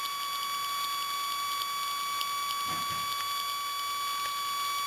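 Hacked floppy disk drive spindle motor spinning at high speed and driving a small computer fan through a rubber belt, giving a steady high whine with faint irregular ticking. The motor runs flat out because its disc is raised clear of the speed sensors.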